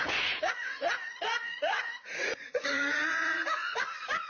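Comic fight sounds: a quick run of slaps and hits, each paired with a short sliding cry, ending abruptly.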